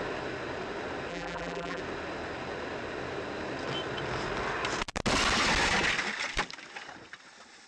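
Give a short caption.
Car cabin noise while driving on a snowy road.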